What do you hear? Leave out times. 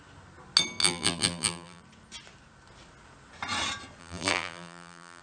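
Hammer tapping on steel: scattered single strikes.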